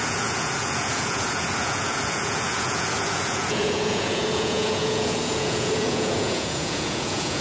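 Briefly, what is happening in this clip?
KC-135R Stratotanker's CFM56 (F108) turbofan engines running as the tanker taxis: a steady jet rush with a thin high whine and a lower hum. The sound shifts abruptly a few times.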